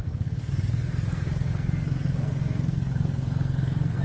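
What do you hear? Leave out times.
Motorbike engines running close by, with people talking.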